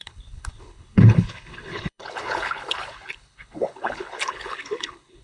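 Water splashing and sloshing, with one loud, heavy splash about a second in.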